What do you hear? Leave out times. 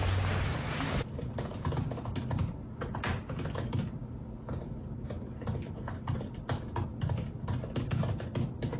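Typing on a laptop keyboard.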